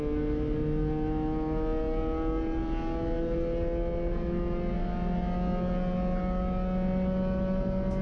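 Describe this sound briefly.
B-Spec race car's four-cylinder engine pulling hard in one gear.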